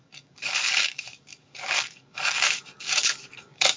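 Dry, crunchy soap curls and shavings crushed between the fingers, in about five separate crackling crunches after a quiet start.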